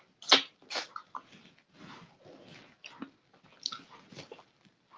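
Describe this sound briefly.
Close-up wet eating sounds: a man chewing and smacking his lips over gravy-soaked rice and fish curry eaten by hand, in irregular clicks and slurps.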